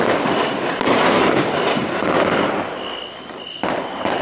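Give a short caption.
Celtic Fireworks Ritzy Glitzy 16-shot 25 mm barrage cake firing.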